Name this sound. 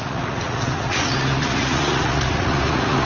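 motor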